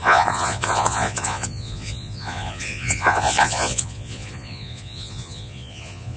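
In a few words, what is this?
grinding stone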